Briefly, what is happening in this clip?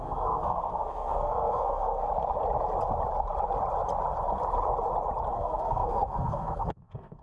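Muffled underwater noise picked up by a submerged camera: a steady rushing hiss with low rumbles.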